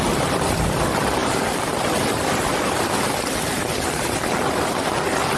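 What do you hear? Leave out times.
Heavy rain pouring down steadily.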